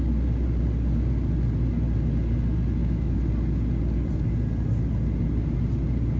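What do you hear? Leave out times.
Steady cabin noise inside a Boeing 737-800 in flight: the low drone of its CFM56-7B turbofan engines and the rumble of airflow over the fuselage, heard from a passenger seat, with no change in power.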